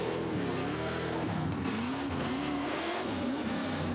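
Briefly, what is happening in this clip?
Rock bouncer buggy engines revving hard, the pitch rising and falling again and again as the buggies claw up a steep rocky hill.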